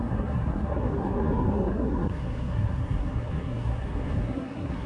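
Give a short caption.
Jet airliner engine noise from an aircraft climbing out after takeoff.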